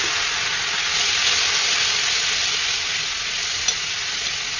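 Hot oil with turmeric and a splash of water sizzling and spitting hard in a steel kadhai, slowly dying down. A light clink of a slotted spoon about three and a half seconds in.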